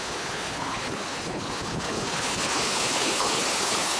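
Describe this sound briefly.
Rough-sea surf churning and washing in foam around pier pilings and over a pebble beach, with wind buffeting the microphone.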